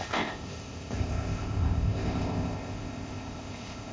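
A single sharp knock about a third of a second in, then a low rumble for about a second and a half, over steady room noise.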